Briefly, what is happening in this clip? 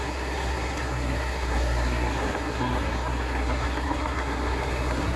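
Diesel engine of heavy earthmoving machinery running steadily.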